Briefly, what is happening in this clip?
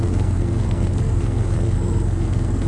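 Robinson R22 helicopter in flight, heard from inside the cockpit: its piston engine and two-blade main rotor give a loud, steady, low drone with several steady tones over it.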